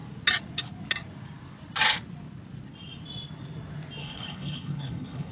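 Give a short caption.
Crickets chirping steadily in a fast pulsing trill over a low rumble, with about a dozen sharp clicks and clinks scattered through, like a metal spatula tapping on an iron griddle, and a few short high chirps.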